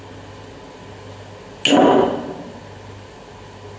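A single sharp knock about two seconds in, loud against quiet room tone, with a short ringing tail that dies away within about half a second.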